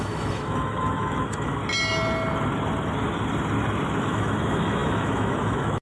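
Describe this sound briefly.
Tractor engine running steadily while the loader's grapple bucket works.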